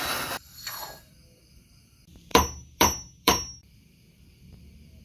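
A gas torch hissing, cut off just after the start, then three sharp hammer strikes on metal about half a second apart, each ringing briefly. A faint steady high chirring follows.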